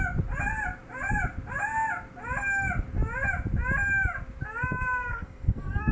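Six-week-old puppy, sick with parvovirus, crying over and over in short high whimpering yelps, about two a second, the last couple drawn out longer.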